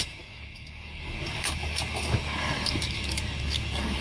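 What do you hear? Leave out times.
Hand cutters scoring a small brass lock-cylinder part.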